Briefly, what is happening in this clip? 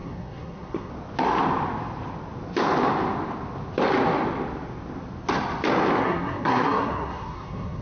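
A tennis rally.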